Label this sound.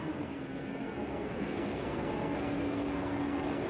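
garbage truck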